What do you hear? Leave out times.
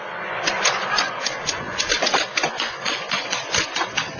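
Paintball markers firing in a running exchange.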